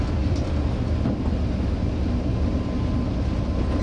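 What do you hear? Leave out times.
Tatra T4D tram running, heard from inside the driver's cab: a steady low rumble of steel wheels on the rails, with a few sharp clicks over the track and a thin steady tone that fades in and out.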